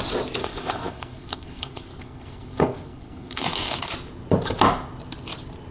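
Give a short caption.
Hands handling a sports trading card box and its packaging.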